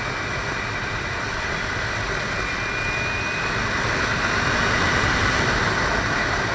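Kawasaki Ninja 300's parallel-twin engine running at road speed under steady wind rush on the microphone, swelling slightly about four seconds in.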